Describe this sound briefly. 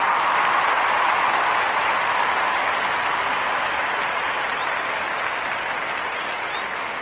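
Crowd applauding, a dense even clatter of clapping that slowly fades.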